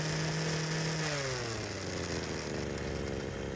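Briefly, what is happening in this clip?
Two-stroke engine of a hedge cutter running as it warms up after its low-speed (L) mixture screw has been tweaked.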